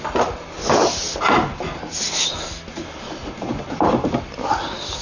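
Convertible styling bar being shifted against the car's interior trim and body, making several short scrapes and rubs with a small knock near the end.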